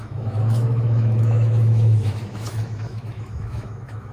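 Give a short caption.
Footsteps crunching over rubble.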